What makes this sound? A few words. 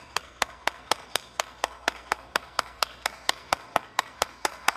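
clicks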